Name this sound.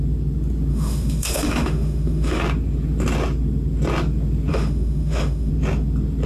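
chewing chips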